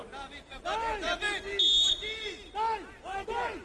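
Referee's whistle: one short, shrill blast about two seconds in, signalling that the free kick can be taken, over voices shouting around the pitch.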